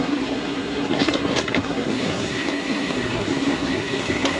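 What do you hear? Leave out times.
Giant Talon 4 hardtail mountain bike riding along a dirt trail: a steady rushing noise with a low hum, broken by several sharp clicks and knocks from the bike over bumps.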